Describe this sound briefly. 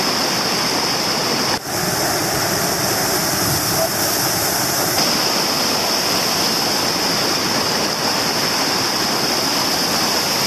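River rapids rushing steadily: whitewater churning close by.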